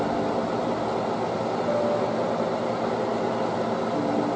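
Steady hiss with a faint hum from stovetop cooking: chicken in teriyaki sauce cooking in a wok on an electric stove.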